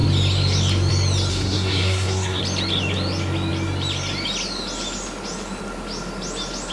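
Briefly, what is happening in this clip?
A flock of small birds chirping and twittering, many short quick calls overlapping throughout.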